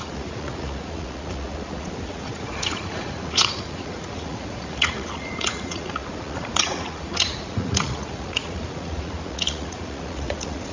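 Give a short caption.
Close-miked crunching and chewing of crispy fried chicken wings, with sharp crackles of the fried skin over a steady background hiss.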